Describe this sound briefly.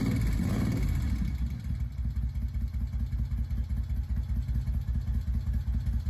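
Moto Guzzi V7's transverse V-twin engine idling after being started on the choke.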